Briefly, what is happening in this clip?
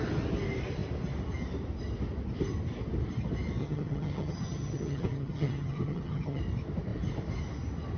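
Three coupled Class 450 Desiro electric multiple units, a 12-car train, arriving and running slowly past at a platform, with a steady rumble of wheels on rail.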